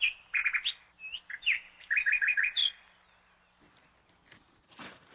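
A songbird chirping: single sharp chirps and quick runs of four or five notes, ending with a higher rising note about two and a half seconds in. Near the end, a brief scuff.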